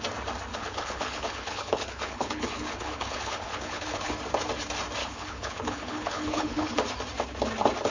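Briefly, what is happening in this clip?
Two-band finest badger shaving brush working soap lather on the face: a soft, crackly swishing of wet bristles and lather in many quick strokes.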